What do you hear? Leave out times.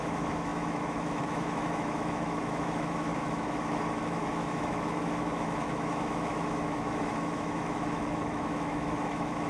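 Engine of a homemade rail speeder running steadily at cruising speed: a constant, unchanging drone.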